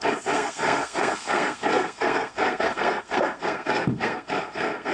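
Optimus Svea petrol camping stove burning under a cast iron pan: a rasping rush that pulses evenly, about five times a second.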